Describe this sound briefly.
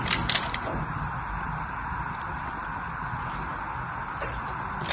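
A knife blade carving a bar of soap, with crisp, irregular crackles and snaps as small cubes and slivers break off. The clicks come singly and in short runs.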